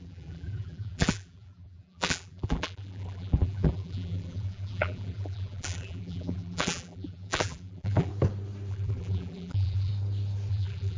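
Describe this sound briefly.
Pneumatic nail gun firing nails into pine wood: sharp single shots, about twenty, at irregular intervals and some in quick pairs, over a steady low hum.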